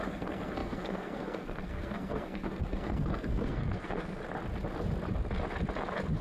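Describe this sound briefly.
Wind buffeting a moving camera's microphone, a continuous rush with low rumbling gusts and no pauses, as it travels along a dirt trail.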